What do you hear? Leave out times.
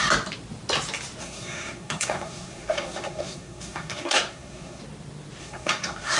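Paper being cut and handled on a craft table.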